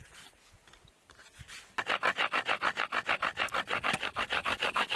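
A wooden board rubbed rapidly back and forth over a wad of cotton lying on another board. It makes a fast, even scraping rub, about nine strokes a second, starting about two seconds in. The friction is meant to heat the cotton to an ember for lighting a fire.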